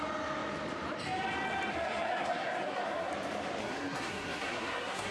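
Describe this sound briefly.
Basketball dribbled on a wooden gym floor during play.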